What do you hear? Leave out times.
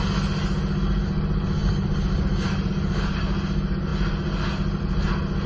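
Fishing boat under way at speed: its engine running steadily, with the rush of water and spray as the hull pushes through heavy swell.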